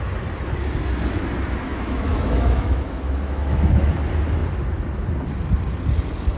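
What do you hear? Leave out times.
Outdoor street ambience.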